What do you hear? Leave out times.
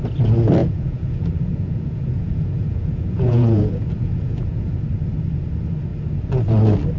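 Inside a car driving on a snow-covered road: steady rumble of tyres and engine.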